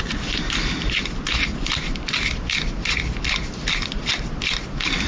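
Small screwdriver driving the little screws back into a baitcasting reel's frame: a run of quick, light scraping clicks, about five a second.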